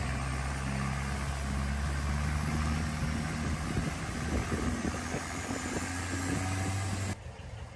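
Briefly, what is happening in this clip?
Motorboat engine running loud and revving, its pitch climbing slightly.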